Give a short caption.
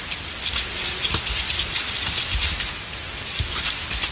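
Metal ball-tipped shaping tool rubbed in little circles into a thin pink cardstock flower to cup its petals: a faint, dry scratching and rustling of paper with many small clicks.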